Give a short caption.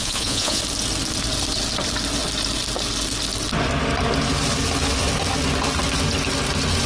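A black wok on a gas range, knocked and handled with a few sharp clicks over a steady low rumble.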